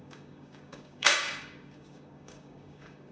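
Plastic legs of an OXO 2-in-1 travel potty being folded shut and handled: one sudden, sharp snap about half a second in that fades quickly, with a few faint plastic clicks around it.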